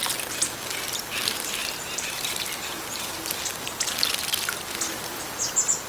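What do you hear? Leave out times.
Small songbirds bathing in a stone birdbath: light splashing and dripping water with frequent high, thin chips and twitters.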